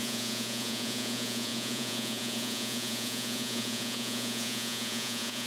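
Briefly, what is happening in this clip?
A steady mechanical hum with a continuous hiss over it, the even running noise of a kitchen stovetop. It holds unchanged.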